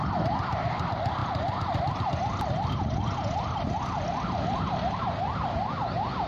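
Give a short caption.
Vehicle siren sounding a fast yelp.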